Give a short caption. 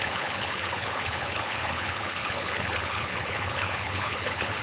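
Steady running water, like a small stream trickling over stones, with a few brief high chirps over it.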